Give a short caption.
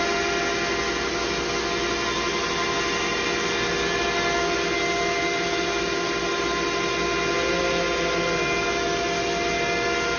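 A plastic pelletizing line running steadily: a ring blower and the pelletizer machinery keep up a loud, even whine of several held tones over a machine hum.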